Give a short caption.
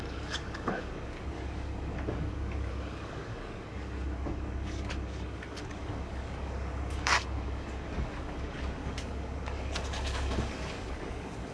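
Heavy low rumble of a sport-fishing boat at sea, wind buffeting the camera's microphone over the hull and engine noise, swelling and dropping in stretches. A few sharp clicks or knocks stand out.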